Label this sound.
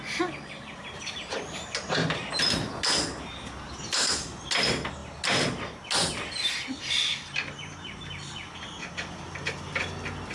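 control arm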